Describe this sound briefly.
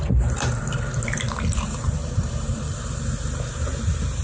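Cola poured from a plastic bottle over ice in a paper cup, fizzing and foaming up as it fills.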